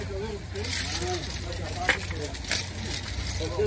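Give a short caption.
Smooth river-pebble gravel clacking in scattered sharp clicks as hands spread it thin across a pond bed, over indistinct voices.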